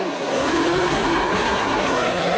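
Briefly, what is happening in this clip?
Superstars Series touring race cars accelerating out of a chicane one after another, several loud engines overlapping, each rising in pitch as it revs up.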